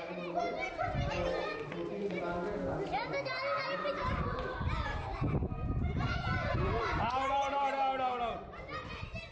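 A group of children shouting and calling out to one another as they play kabaddi, their high voices overlapping without a break.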